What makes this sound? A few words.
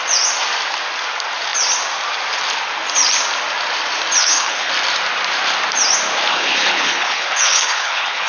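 bird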